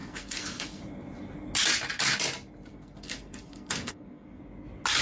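Hard plastic clicks and clatter from a toy car ejection track set: a couple of loud snapping bursts about two seconds in, two single clicks after them, and another loud snap near the end.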